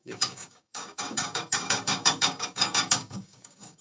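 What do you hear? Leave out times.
Screwdriver tightening a screw on a gas stove's burner mounting.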